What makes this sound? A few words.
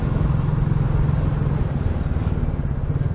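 motorcycle engine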